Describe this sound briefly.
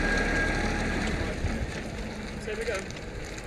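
Scania 94D lorry's diesel engine running and revving as it manoeuvres.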